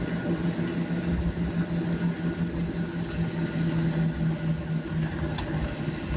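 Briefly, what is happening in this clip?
Cabin noise of a Boeing 737-700 taxiing: its CFM56-7B turbofans run at low taxi power with a steady low hum, over an uneven rumble from the landing gear rolling on the taxiway.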